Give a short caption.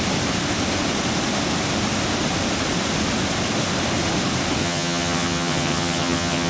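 Small waterfall pouring into a rocky pool and running off as a shallow cascading stream: a steady, loud rush of falling water.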